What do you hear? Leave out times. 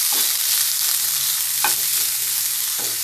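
Spatula stirring boiled sweet corn kernels in a nonstick pan to mix in the spices, with about four short scrapes against the pan over a steady hiss.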